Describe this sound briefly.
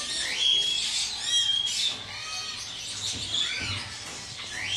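Many young parrots calling at once, a constant overlapping chorus of shrill squawks, rising screeches and short repeated chirps.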